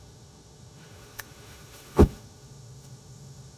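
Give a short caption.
A small open heap of 4F black powder being ignited: a short sharp click.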